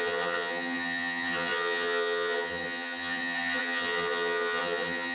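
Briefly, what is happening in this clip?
Router on a pantograph running at speed with a steady high whine, its bit cutting into a square wooden blank.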